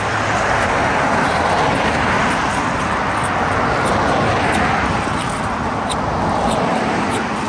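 Road traffic: cars passing close by, a rush of tyre and engine noise that swells about two seconds in and again a little past four seconds, then eases off.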